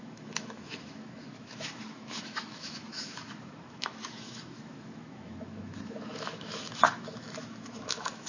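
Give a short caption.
Unboxing handling noise: a sunglasses case being opened and its paper inserts and plastic-wrapped packets handled, giving soft crinkling and scattered small clicks.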